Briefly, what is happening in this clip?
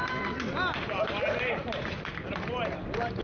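Many voices of spectators and players yelling and cheering over each other, with scattered claps, as two runs score on a base hit in a youth baseball game.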